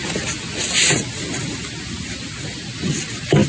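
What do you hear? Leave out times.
Cotton fabric being handled and folded on a cloth-covered table.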